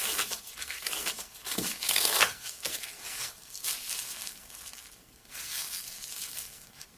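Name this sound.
plastic gloves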